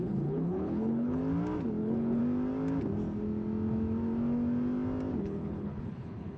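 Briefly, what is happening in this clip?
2018 Audi R8 V10 RWS's 5.2-litre V10 heard from inside the cabin. It runs steadily at part throttle.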